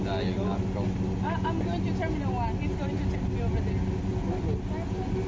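A passenger van's engine idling, a steady low hum with an even pitch, while people talk close by.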